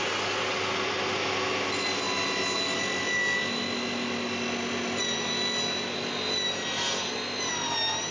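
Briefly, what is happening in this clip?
Bosch GTS table saw running as its blade is raised up through a new zero-clearance insert, cutting the blade slot in it. A steady high whine, the pitch dipping briefly a couple of times as the blade bites into the insert.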